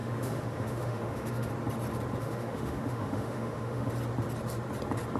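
Mechanical pencil writing on lined notebook paper: faint, irregular scratchy strokes of the lead, over a steady low hum.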